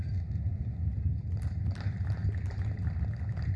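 Steady low rumble of outdoor background noise, with faint scattered ticks above it.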